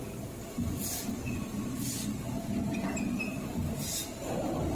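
Automatic toilet paper roll packing line running: a steady machine hum and rumble with low thuds, broken by three short hisses.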